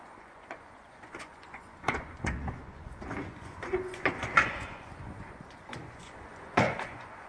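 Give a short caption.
Rear double doors of an enclosed box trailer being unlatched and opened: a run of metal clicks and clacks from the latch handle and lock bar.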